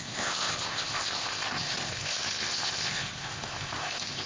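Green bubble wrap crinkling and rustling with irregular small clicks as a cat wriggles and kicks inside a tube of it.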